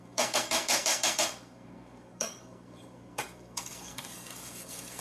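A wire whisk beating fast against the inside of a stainless steel stockpot, about seven strokes a second for a little over a second, as a scoop of butter-and-flour roux is whisked into thin gravy to thicken it. Two single metal knocks follow, then a soft steady hiss from the simmering gravy.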